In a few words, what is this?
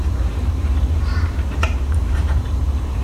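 spoon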